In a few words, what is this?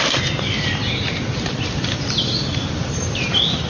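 simmering curry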